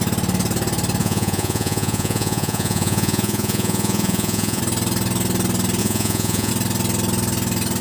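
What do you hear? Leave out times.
Engine of a small outrigger motorboat (bangka) running steadily while the boat is under way.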